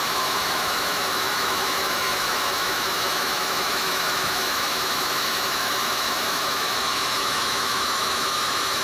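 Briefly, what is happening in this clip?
Sawmill band saw ripping a teak log lengthwise, loud and steady, with a high-pitched whine over the hiss of the blade cutting through the wood.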